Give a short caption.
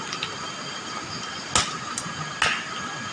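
Heavy drops of water falling from the rain-soaked canopy and hitting close by.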